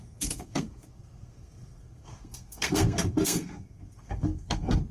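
A fold-out table panel in a capsule-hotel pod being worked open by hand: a series of clicks and knocks, loudest in a cluster about three seconds in and another near the end.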